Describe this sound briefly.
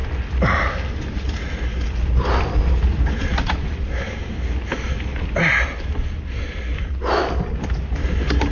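Movement along a dry dirt trail covered in leaves and pine needles: a steady low rumble on the microphone, with scattered, irregular crunches and clicks from the leaf litter.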